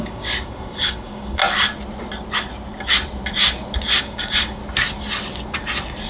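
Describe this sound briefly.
Pastry brush stroking butter onto the inside of a metal loaf pan: a long run of short, soft rubbing strokes.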